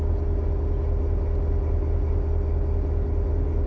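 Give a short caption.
SNCF BB 67400-class diesel locomotive idling at standstill: a steady low engine hum with a constant higher drone over it.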